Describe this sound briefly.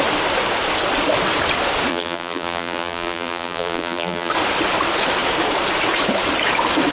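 Steady rain: an even hiss with many scattered, sharper ticks of single drops landing close by.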